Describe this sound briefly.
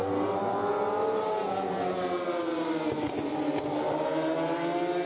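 Racing inline-four 1000 cc superbike engines at full race pace.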